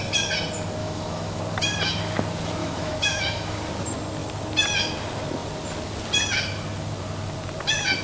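A squirrel barking: short, sharp calls repeated about every second and a half.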